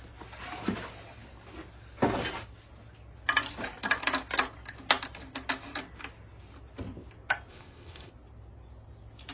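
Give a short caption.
Scattered plastic clicks and knocks from hands working the ECHO CS-7310SX chainsaw's flip-up tank caps and housing.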